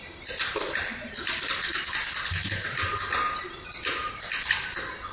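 Computer keyboard keys tapped in quick runs of several light clicks a second, with short pauses between the runs.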